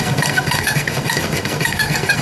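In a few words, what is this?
squeak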